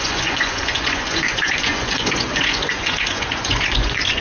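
Chital fish dumplings deep-frying in hot refined vegetable oil in an iron kadai: a steady sizzle with many small crackles and pops. The dumplings are fried light brown and are being lifted out of the oil with a wire spider strainer.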